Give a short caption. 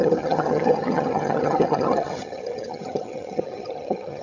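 Scuba regulator breathing underwater: a short hiss on each inhale.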